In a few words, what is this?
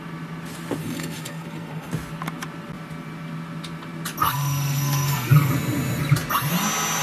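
CNC router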